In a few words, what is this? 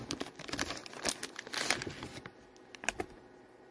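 plastic bag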